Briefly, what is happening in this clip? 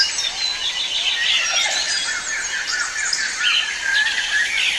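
Tropical forest bird chorus: many birds chirping and calling at once in quick, overlapping notes.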